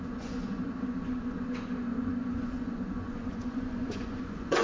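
Steady, weird-sounding hum of an overhead fan running, with faint footsteps and a loud knock near the end.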